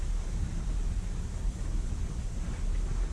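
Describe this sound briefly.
Strong wind buffeting the camera microphone.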